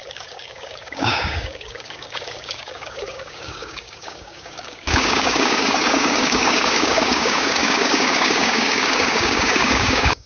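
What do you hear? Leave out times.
Shallow mountain stream trickling over rocks.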